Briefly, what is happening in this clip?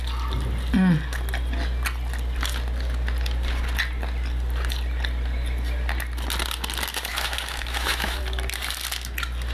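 Close-up chewing and crunching of crispy fried chicken wings.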